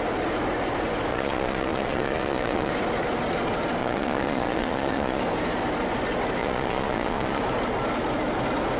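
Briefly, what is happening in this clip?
Class 47 diesel locomotive's Sulzer twelve-cylinder engine running at a steady note as the loco and its train move slowly past along the platform.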